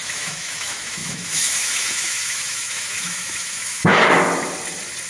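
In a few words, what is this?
frying eggs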